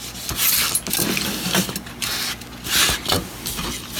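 PCIe M.2 carrier cards being handled and set down on a desk: scattered light rustles and clicks, with one sharp click a little over three seconds in.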